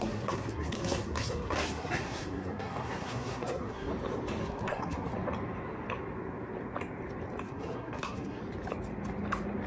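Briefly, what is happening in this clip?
Two people chewing chili-lemon mango candy, with faint mouth clicks and smacks scattered through.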